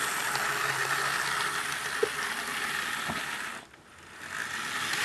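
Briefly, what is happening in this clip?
Athearn Blue Box HO-scale F7 model diesel locomotive running along the track, its motor and gears making a steady whir with the wheels rolling on the rails.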